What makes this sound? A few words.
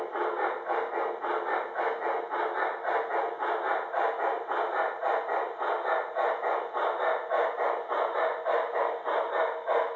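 model locomotive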